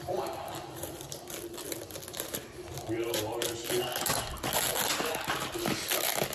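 Plastic packaging of an instant ramen being torn open and crinkled: a run of sharp rustles and crackles that gets busier and louder from about three seconds in.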